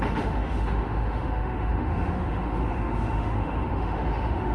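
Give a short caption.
Distant diesel locomotive approaching, heard as a steady low rumble.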